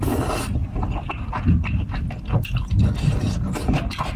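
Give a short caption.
Close-miked eating sounds: thick noodles in spicy sauce slurped in several times and chewed, with many wet mouth clicks and smacks.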